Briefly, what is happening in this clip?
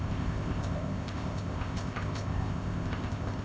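City street traffic noise: a steady low rumble, with scattered light clicks over it.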